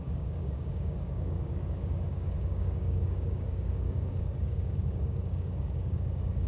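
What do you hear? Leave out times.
Steady low rumble of a highway coach's engine, heard from inside the passenger cabin.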